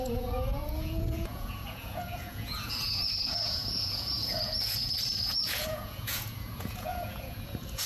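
A kitten meowing in one long call that dips and rises in pitch, followed a second later by a high, thin, steady squeak lasting about three seconds, and a few sharp clicks near the end.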